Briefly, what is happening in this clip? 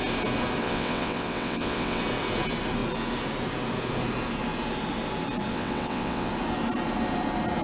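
Ultrasonic cleaning tank running: a steady, harsh hiss from the transducer driving cavitation in the water.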